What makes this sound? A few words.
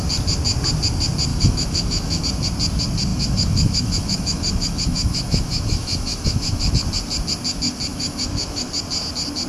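cicada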